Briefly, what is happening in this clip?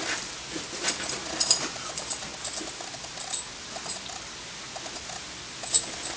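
Two Airedale terriers play-fighting with their mouths: scattered small clicks, snaps and scuffling.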